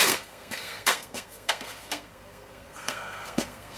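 A series of knocks and clatters from a snooker cue and tools being handled on a workbench. The loudest come in the first half-second and again near the end.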